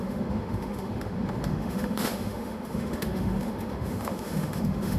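Scissors cutting into a plastic courier mailer, a few sharp snips about a second apart with plastic crinkling, over a steady low rumble in the background.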